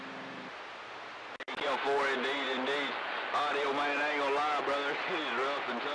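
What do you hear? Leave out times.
CB radio receiver audio.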